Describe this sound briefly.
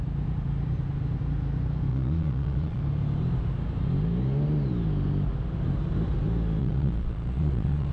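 2021 Yamaha MT-09's 890 cc inline-three engine running through an Akrapovic exhaust while the bike is ridden.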